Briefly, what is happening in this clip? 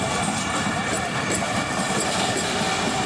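Pakistan Railways passenger coaches rolling past close by, a steady loud rumble of wheels on the track with frequent small clacks.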